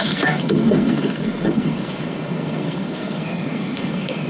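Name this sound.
fish splash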